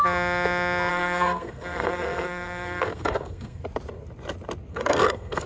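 Buzzy horn-like honking in long, steady blasts as a toy pickup truck pulls up, followed by scattered plastic clicks and rustles of the toy being handled.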